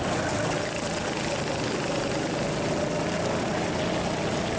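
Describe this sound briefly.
Rental racing kart's engine heard onboard, its pitch falling and rising as the kart slows for corners and accelerates out of them, over steady wind and road noise.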